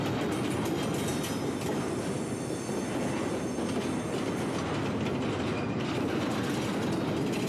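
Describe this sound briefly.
Double-stack intermodal well cars of a freight train rolling past, with a steady rumble and the clatter of wheels over the rail.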